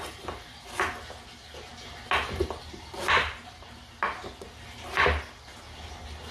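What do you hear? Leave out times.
Kitchen knife chopping peeled winter melon into chunks on a wooden board.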